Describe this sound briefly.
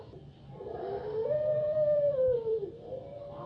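Female puter pelung, a Barbary dove kept for its long, deep coo, giving one long drawn-out coo that rises and sinks slowly in pitch.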